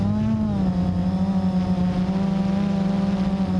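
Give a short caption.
A Blade QX3 quadcopter's electric motors, heard from on board.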